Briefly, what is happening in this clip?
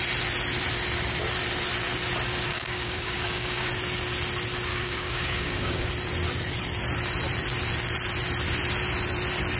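Gopchang (coiled intestines) sizzling steadily in a hot frying pan, with metal tongs stirring and scraping in the pan.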